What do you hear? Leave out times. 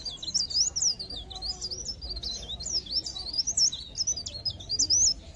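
Leaf warbler (cikrak daun, called pare-pare) singing.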